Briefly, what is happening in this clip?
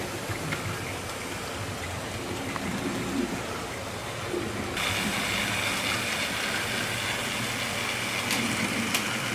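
HO scale model steam trains running on layout track: a steady rolling hiss and rumble of the wheels and locomotives.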